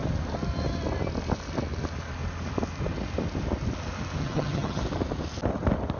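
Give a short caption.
Muddy stream water rushing steadily, with wind buffeting the microphone.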